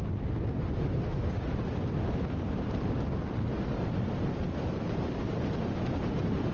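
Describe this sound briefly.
Wind blowing across the microphone on the open deck of a ship under way: a steady, low rushing noise with no distinct events.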